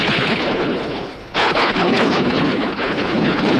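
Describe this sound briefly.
Gunfire: rapid, continuous shooting in a dense crackling rush.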